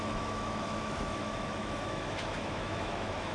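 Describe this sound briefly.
Steady mechanical hum, engine-like, under a constant dense background din.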